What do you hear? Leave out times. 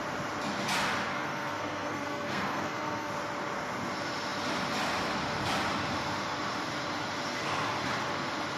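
Quartz-slab production line machinery running steadily, with a constant mid-pitched hum. A few short noisy bursts rise over it.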